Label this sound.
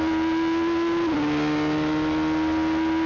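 race car engine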